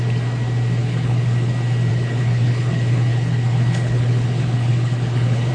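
A steady low electrical hum under a faint even hiss, with no distinct event standing out.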